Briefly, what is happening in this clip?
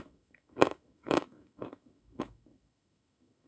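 Close-up crunching of a dry block of edible white clay being bitten and chewed.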